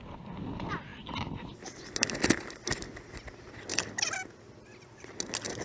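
Rustling and clicking of fishing gear being handled and packed up, including collapsible fabric buckets, with a short falling squeak about four seconds in.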